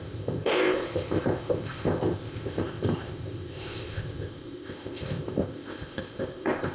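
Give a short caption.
Spelt shortcrust dough being kneaded and pressed by hand in a glass mixing bowl: irregular knocks and clinks of hands and dough against the glass.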